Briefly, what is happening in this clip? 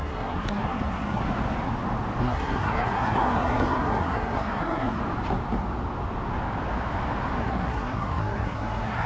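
City street traffic: a steady rumble of cars.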